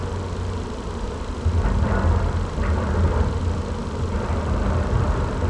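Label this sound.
honey bee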